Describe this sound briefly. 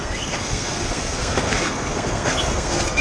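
Water rushing along the hull of a sailing keelboat under way.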